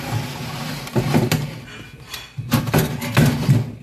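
Aluminium egg tray of a home-built egg incubator being slid back in on its rails, scraping and rattling, with two sharp knocks near the end as it seats.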